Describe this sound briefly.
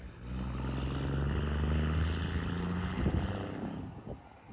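Semi-truck tractor's diesel engine pulling away under load, its pitch climbing and dropping back with each upshift.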